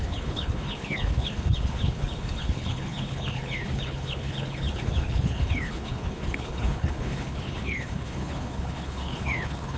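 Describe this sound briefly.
Small birds chirping again and again with short falling calls.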